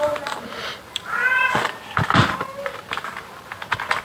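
A cat meows once, a short call a little over a second in. Soon after there is a single sharp click, louder than the meow, with faint small ticks around it.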